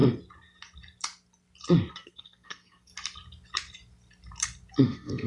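Close-up eating sounds of seafood being chewed: wet lip smacks, squishes and small clicks. A few short hummed "mm" sounds of enjoyment come just after the start, about two seconds in, and near the end.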